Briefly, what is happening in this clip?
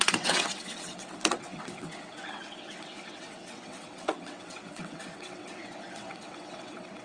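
Steady water sound.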